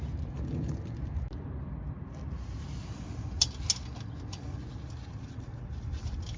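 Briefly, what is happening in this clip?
Steel chain links clicking and scraping as the chain is handled around a car's catalytic converter.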